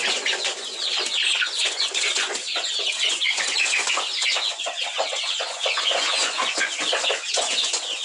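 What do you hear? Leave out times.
A large flock of young brown hens chirping and clucking without pause, many short high-pitched calls overlapping into a dense chorus.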